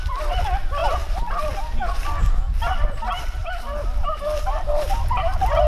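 A pack of beagles baying on a rabbit's track: several dogs' voices overlap in quick, curving cries with no break, over a low rumble.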